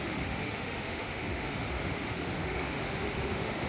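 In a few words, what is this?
ocean waves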